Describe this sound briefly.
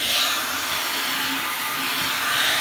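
Vacuum cleaner running steadily, sucking up clumps of dog hair from a hardwood floor. Its rushing suction swells and eases as the nozzle is moved about, with a couple of sharp clicks along the way.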